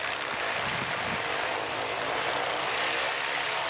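Vought F4U Corsair's radial piston engine running steadily as the fighter taxis with its propeller turning.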